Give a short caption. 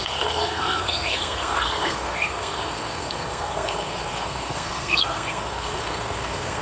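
Small birds chirping and calling on and off, over a faint steady high-pitched hiss, with a few sharp clicks.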